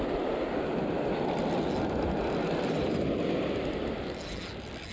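Surf breaking and washing up the beach: a rushing noise that swells about three seconds in, then fades.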